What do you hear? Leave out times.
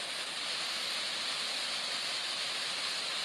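Yomogi Fudō waterfall: the steady rushing hiss of falling water.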